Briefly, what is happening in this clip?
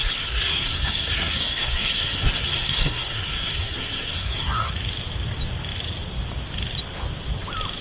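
Steady high-pitched chorus of night insects and frogs.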